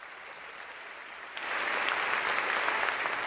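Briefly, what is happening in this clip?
Audience applauding.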